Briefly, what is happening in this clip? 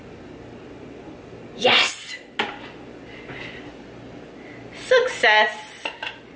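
A woman's short wordless vocal exclamations.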